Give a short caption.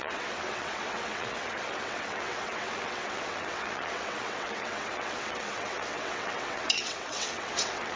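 Steady background hiss throughout.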